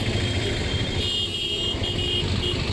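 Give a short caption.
Close street traffic: a motorcycle, three-wheeled Piaggio Ape auto-rickshaws and a car passing with their engines running, a steady rumble throughout.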